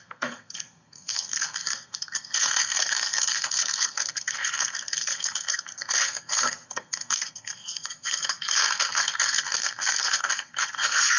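Foil wrapper of a trading card pack crinkling and tearing as it is torn open by hand: a dense crackling that starts about half a second in and goes on in bursts.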